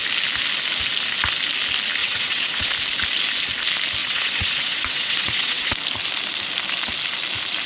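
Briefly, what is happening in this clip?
A whole frog sizzling in its own juices on a hot stone slab over a wood fire, with scattered pops and crackles.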